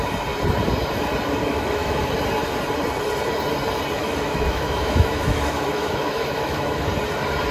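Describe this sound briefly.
Covered hopper cars of a freight train rolling slowly past: a steady rumble of steel wheels on the rail with a faint steady wheel squeal.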